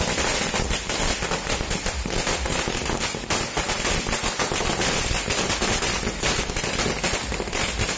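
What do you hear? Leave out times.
A 5000-wala ladi, a long string of small firecrackers, going off in a dense, rapid rattle of bangs too fast to count.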